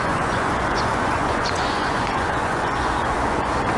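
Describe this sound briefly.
Steady outdoor ambience in a residential street: an even background rush, with faint short high chirps now and then.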